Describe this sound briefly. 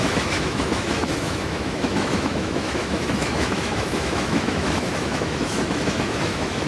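Freight train of covered hopper cars rolling steadily past, its steel wheels clicking and clattering on the rails over a continuous rumble, with frequent sharp clicks.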